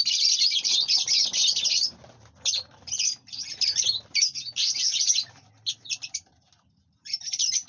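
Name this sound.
parrot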